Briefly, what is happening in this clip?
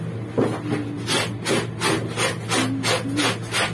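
Wet laundry being scrubbed by hand in a plastic basin.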